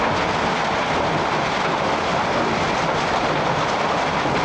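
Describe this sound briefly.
Hailstorm: hailstones and heavy rain pelting roofs and the ground, a dense, steady clatter.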